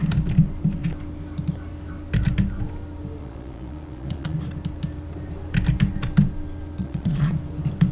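Scattered computer mouse clicks and keyboard keystrokes at the desk while working in 3D software, over a faint steady low hum.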